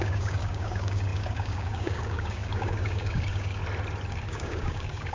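Small creek trickling and burbling steadily, with a few faint ticks.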